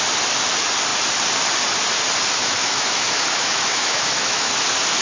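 Shallow river rushing steadily over rocks.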